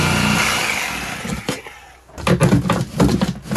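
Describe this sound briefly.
Reciprocating saw cutting into a rusted buried metal pipe.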